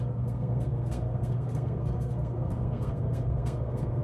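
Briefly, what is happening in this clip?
Ceiling fan running at speed: a steady low motor hum under a light, rapid ticking.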